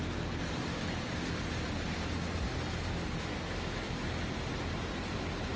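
Steady rushing noise with a low rumble underneath, with no clicks or changes.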